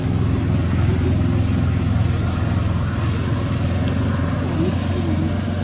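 Steady low background rumble with faint distant voices.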